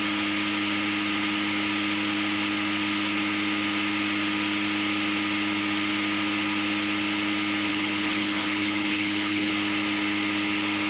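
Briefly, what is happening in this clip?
Homemade tuna-can centrifuge spinning at about 6500 rpm inside a plastic bucket while cleaning waste oil. Its motor runs with a steady hum made of several fixed tones over a hiss.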